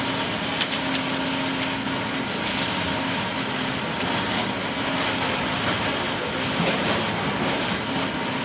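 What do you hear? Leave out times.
Tracked demolition excavator's diesel engine running steadily at close range with a constant hum, while its grapple works through the broken timber of a wooden building, giving scattered knocks and cracks.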